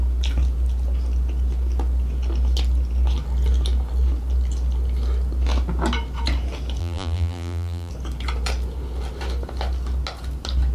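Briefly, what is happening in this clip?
Close-up chewing and sucking on crab in a thick gravy, with scattered sharp cracks and clicks as the crab shell is broken apart by hand and mouth. Beneath it is a steady low hum.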